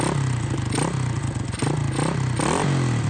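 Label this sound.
dirt bike engine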